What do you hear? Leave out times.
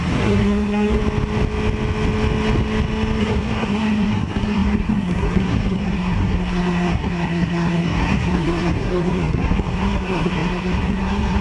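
Honda CBR900RR's inline-four engine at speed, heard from onboard over a steady rush of wind and road noise.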